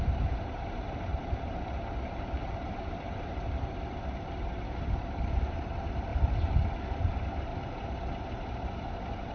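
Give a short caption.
A road vehicle's engine idling steadily over a faint constant hum.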